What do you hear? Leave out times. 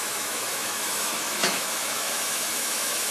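Gas welding torch hissing steadily while tack-brazing the steel legs of a bicycle rear carrier.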